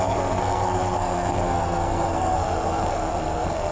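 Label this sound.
paramotor engine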